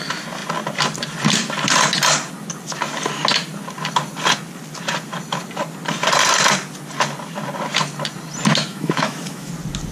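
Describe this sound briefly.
Scattered clicks and knocks of hand tools and metal parts on the opened top of a small four-stroke trimmer engine.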